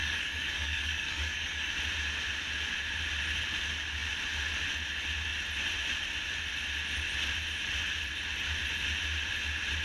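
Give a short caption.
Motorcycle cruising at highway speed: steady wind rush with low buffeting on the microphone over the running engine and road noise.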